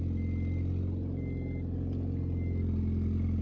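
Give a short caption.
Honda Civic 1.8-litre four-cylinder engine started.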